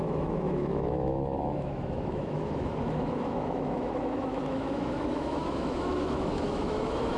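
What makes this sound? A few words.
electric motorcycle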